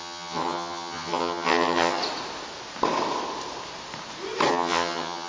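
Tennis ball being hit back and forth in a rally, with about five sharp racket strikes and bounces in all, one every second or two. Each pop rings on in the big indoor tennis hall.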